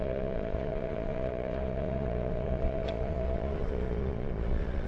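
Fluid Horizon electric scooter's motor whining in two steady tones over wind rush on the microphone, cruising at about 10 mph in first gear. Near the end the higher tone fades and the lower one drops slightly in pitch as the scooter eases off.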